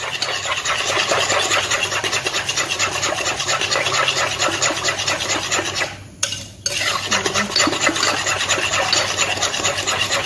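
Metal spoon beating cake batter of eggs, sugar and melted butter in a glass bowl: a fast, even run of clicks and scrapes against the glass. It stops briefly a little past halfway, then goes on.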